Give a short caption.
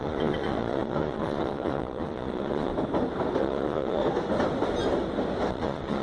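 Egyptian National Railways passenger train running along the track, heard from aboard: a steady loud rumble of wheels on the rails with occasional clicks.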